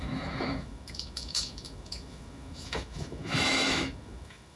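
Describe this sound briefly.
Small screwdriver working the logic board screws of a 2011 MacBook Pro A1286: irregular small clicks, taps and scrapes of the tool against the screws and the laptop's case.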